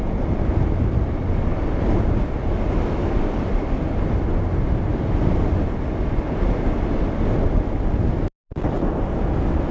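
Wind rushing over the microphone of a motorcycle riding at speed, over a steady low rumble of engine and road. The sound cuts out completely for a moment about eight and a half seconds in.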